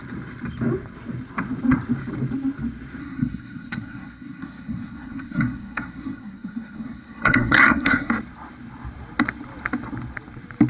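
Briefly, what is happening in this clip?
Farr 280 sportsboat under sail: a steady rush of water and wind, with scattered clicks and knocks from the rigging and crew handling gear on deck.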